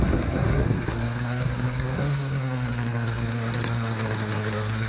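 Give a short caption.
FPV quadcopter's electric motors and propellers whining steadily, as picked up by its onboard camera, the pitch drifting up and down with throttle.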